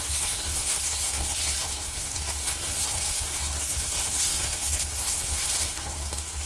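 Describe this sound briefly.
Chopped onions sizzling and crackling in melted butter in a cast-iron pan, with a silicone spatula stirring and scraping them over a steady low hum.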